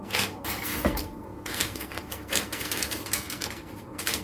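Baking paper rustling and crinkling in short, irregular scrapes as a sheet of puff pastry is unrolled from it and pressed down by hand.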